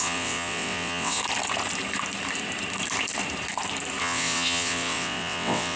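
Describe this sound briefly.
Wooden spoon stirring thin soup in a pan as cornflour slurry is stirred in.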